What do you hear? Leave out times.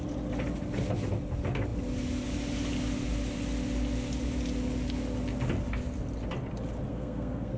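CAT 308 excavator's diesel engine running at a steady pitch.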